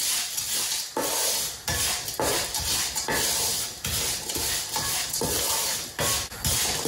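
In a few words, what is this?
stirring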